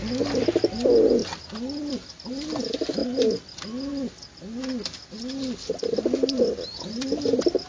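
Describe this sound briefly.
Domestic pigeon cooing.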